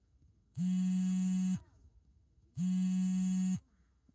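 Sports hall timer buzzer sounding twice, each blast a harsh low buzz about a second long, a second apart.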